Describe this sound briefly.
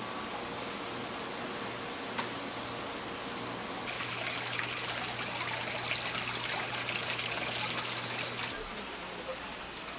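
Seafood-market ambience.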